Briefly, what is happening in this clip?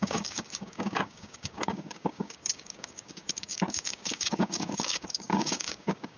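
Close handling of an old pair of steel pincers.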